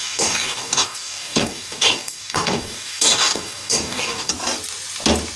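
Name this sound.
stirring spatula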